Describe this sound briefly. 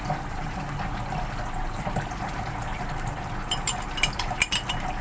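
Yeast water poured from a glass jug into flour in a plastic bowl: a soft, steady pouring.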